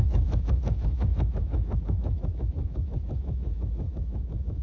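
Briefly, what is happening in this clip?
Tandem-rotor Chinook helicopter's rotors beating with a fast, even chop.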